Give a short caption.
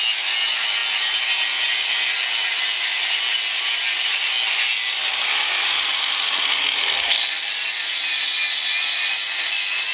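Angle grinder running continuously on sheet steel, first cutting a narrow steel strip, its whine dipping and recovering as the disc bites.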